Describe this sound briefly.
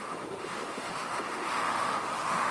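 Boeing 737 jet engines running loud and steady as the airliner taxis and turns close by.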